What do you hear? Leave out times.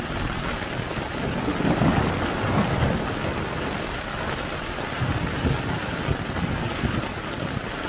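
Heavy rain falling on a tent, an even hiss, with several low rumbles of thunder rising and fading.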